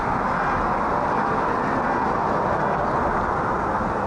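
Steady outdoor background noise of road traffic, with no distinct events.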